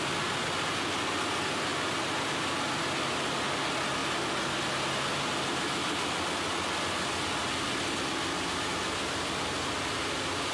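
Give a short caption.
Steady, loud drone of a ship's engine-room machinery: a dense hiss over a few steady low hums.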